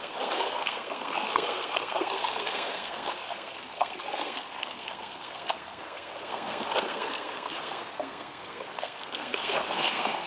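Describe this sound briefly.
Small sea waves washing against boulders and a pebble shore.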